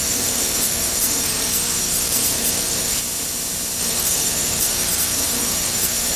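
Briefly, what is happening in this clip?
Steady hiss with a faint electrical hum and nothing else: the recorded broadcast's sound is missing while its picture runs on, leaving only the tape and line noise.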